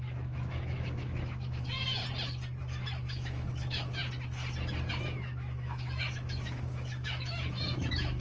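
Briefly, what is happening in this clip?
Zebra finches in an aviary giving many short, repeated chirping calls, with brief wing flutters as they bathe in a birdbath.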